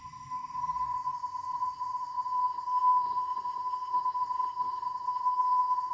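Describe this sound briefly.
Steady 1 kHz sine test tone played through a TPA3116D2 class D amplifier board into speakers.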